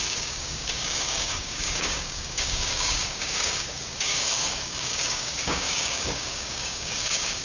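Metal garden rake dragged back and forth through crushed-stone gravel: gritty scraping and rattling of stones in repeated strokes, with a few sharper clicks.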